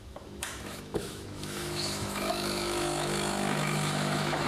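Capsule coffee machine (Nespresso-type) clicking, then its pump starting about a second in and running with a steady hum that grows louder after another second.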